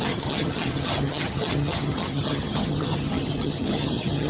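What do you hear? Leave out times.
USATC S160 2-8-0 steam locomotive 5820 working a train, heard from a coach behind it.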